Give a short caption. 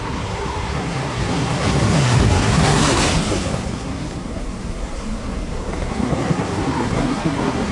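Sea waves washing against shoreline rocks in a steady rush.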